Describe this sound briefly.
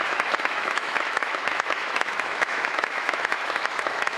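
Small audience applauding, many hands clapping at once; it breaks out suddenly and carries on steadily.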